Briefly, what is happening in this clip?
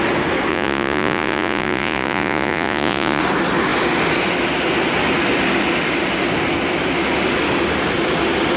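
Ships moving close alongside each other: a steady rushing noise with a droning hum running under it.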